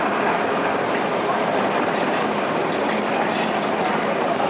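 Calcutta tram car running along street track: a steady noise of steel wheels on the rails and the car moving.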